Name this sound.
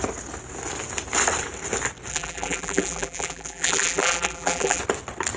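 plastic packaging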